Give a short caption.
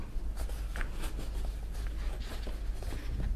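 Crochet hook working T-shirt yarn: soft irregular rustling and scratching with small clicks as stitches are pulled through, over a steady low hum.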